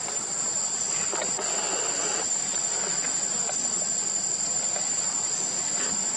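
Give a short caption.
Steady, shrill insect chorus, one high drone holding without a break. A few short clicks cut through it.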